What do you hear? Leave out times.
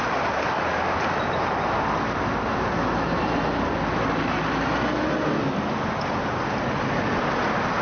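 Busy city street traffic: a loud, steady wash of engines and road noise, with no single vehicle standing out.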